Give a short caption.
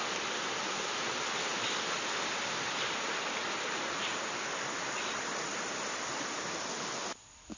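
Steady rushing of a small waterfall and cascading stream, an even wash of water noise.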